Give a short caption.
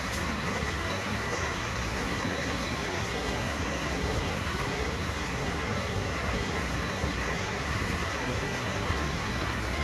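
Ship's engine-room machinery running steadily: a loud, even rumble with a thin steady high whine over it.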